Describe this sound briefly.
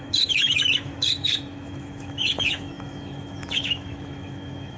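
Caged budgerigars chirping and chattering in short clusters of high calls.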